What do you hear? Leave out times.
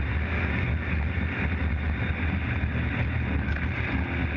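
Trophy truck driving fast over a gravel desert track: a loud, steady engine under load, mixed with the rush of tyres on gravel, heard from a camera mounted by the front wheel.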